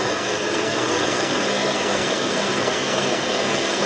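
Electric stand mixer running steadily, its whisk beating in a stainless steel bowl: an even motor whir with a low hum underneath.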